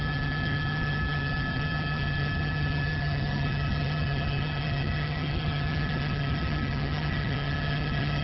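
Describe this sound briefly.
Steady electrical hum with a faint hiss and a few thin, unchanging higher tones, with no change through the stretch.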